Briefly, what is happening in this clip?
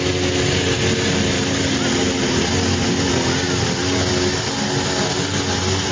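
Turbocharged engine of a limited light super pulling tractor running steadily at low speed, loud.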